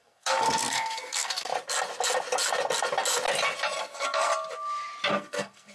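Smashed stamped sheet-metal oil pan from a Subaru STI scraping and clattering against the surrounding metal as it is wiggled down by hand, with a few brief metallic rings.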